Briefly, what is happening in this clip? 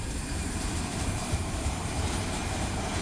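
Freight train's covered wagons rolling past on steel wheels: a steady low rumble of wheels on rail as the tail of the train goes by.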